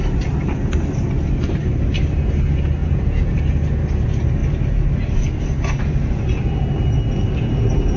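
Airbus A330-300 cabin noise on the ground: the Rolls-Royce Trent 700 engines at idle give a steady low hum, with a few light clicks scattered through it.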